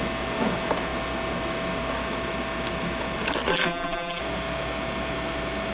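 Steady hum and hiss from a home-video camcorder in a quiet room, with a steady tone throughout. There are a few faint clicks, and a brief rustle of handling noise about three and a half seconds in as the camera pans.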